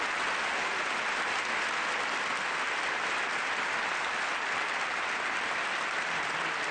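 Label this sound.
audience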